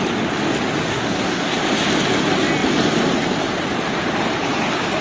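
Small sea waves washing in over a pebble shore and around rocks: a steady wash that swells a little about two seconds in.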